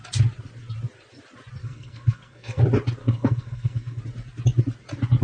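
Hard plastic drill housing clacking and knocking against a wooden tabletop as it is handled and turned over, in short bunches of sharp knocks, over a low steady hum.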